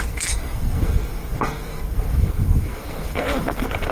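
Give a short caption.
Loose crimp connectors rattling and clinking inside a clear plastic terminal kit case as it is carried and handled, with scattered sharp clicks and rustles.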